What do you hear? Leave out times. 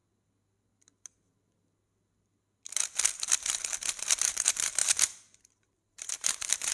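GAN 14 MagLev Pro speed cube: scattered sharp plastic clicks as the pieces are handled and adjusted with a small metal key.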